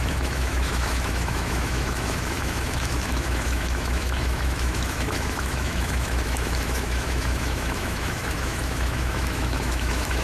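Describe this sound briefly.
Green mango pickle in oil and vinegar bubbling and sizzling in a pan, with a few clicks as a wooden spatula stirs it, over a steady low hum.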